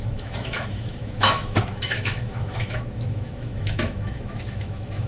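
Soft handling noises and a few light taps as oiled dough balls are worked by hand and set down in a steel plate, over a low steady hum.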